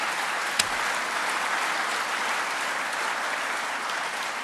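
Audience applauding steadily, easing off near the end, with one sharp click about a second in.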